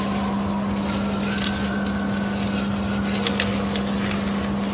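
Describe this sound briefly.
Giant panda chewing bamboo, with scattered crunches and snaps of leaves and stems, over a steady low hum.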